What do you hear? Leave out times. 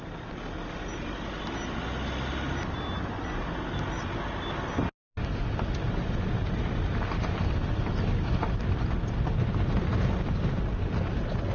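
Car driving along a rough, patched rural road, heard from inside the cabin: a steady rumble of tyres and engine.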